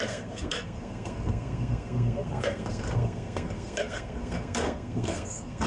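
Kitchen knife cutting potatoes on a cutting board: a handful of irregular sharp knocks as the blade strikes the board.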